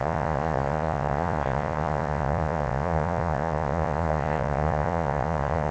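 Steady distant rumble of an E231-series electric train running across a steel truss railway bridge.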